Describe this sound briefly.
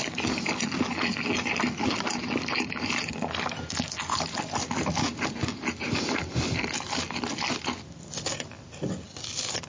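Close-miked eating: chewing and crunching with wet mouth sounds.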